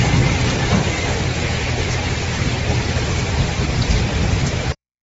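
Heavy rain pouring steadily, with a low rumble underneath; the sound cuts off abruptly near the end.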